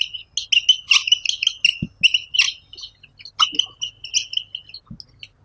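A marker squeaking and scratching on a whiteboard in quick short strokes as words are written. It stops about half a second before the end.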